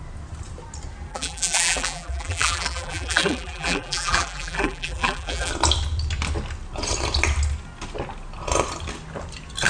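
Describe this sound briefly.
Sharp, irregular cracking and crunching as a block of blue ice is bitten and chewed close to the microphone.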